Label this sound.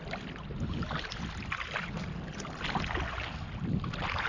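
water splashing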